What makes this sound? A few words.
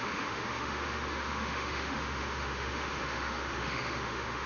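gull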